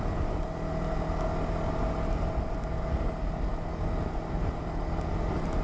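Yamaha R15M's single-cylinder engine running at a steady cruising speed, with wind rushing over the microphone.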